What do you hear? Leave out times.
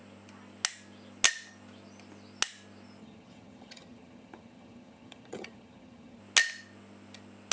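Steel hammer in the trigger group of a VFC HK417 gas-blowback airsoft rifle's open lower receiver, cocked by hand and released so it snaps forward.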